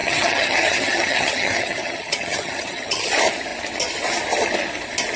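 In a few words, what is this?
simmering curry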